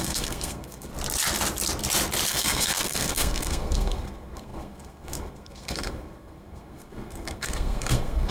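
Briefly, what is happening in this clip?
A Panini Prizm basketball card pack wrapper being torn open and crinkled.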